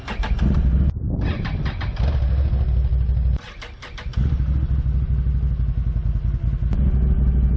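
A Can-Am Outlander 1000R's 976 cc Rotax V-twin cranks and fires up, then runs steadily. About three and a half seconds in it drops away and cranks into life again, then settles into a steady idle.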